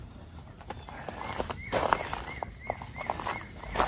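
A bird chirping: a quick run of short calls, about four a second, starting about a second in, over a faint steady high-pitched tone.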